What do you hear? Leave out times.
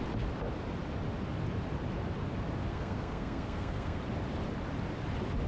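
Whitewater rapids rushing steadily close around a kayak, a constant loud wash of churning river water.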